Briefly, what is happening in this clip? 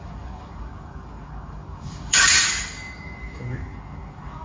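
Steel fencing blades striking together during a blade-preparation drill.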